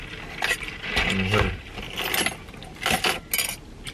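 Eating and drinking handling noises: a series of sharp clicks and rattles from a foam drink cup and a plastic fork, with a brief low hum of a voice just after a second in.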